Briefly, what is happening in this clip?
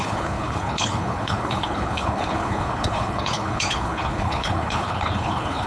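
Sparse light metallic clicks and clinks of lug nuts being handled and threaded by hand onto the studs of a wheel spacer on a hub.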